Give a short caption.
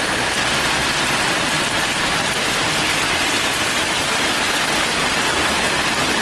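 Heavy rain pouring onto a wet city street and paving: a dense, steady hiss, with car tyres swishing through standing water.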